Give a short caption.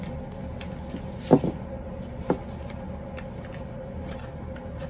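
Tarot cards being shuffled and handled, heard as scattered soft taps and slaps.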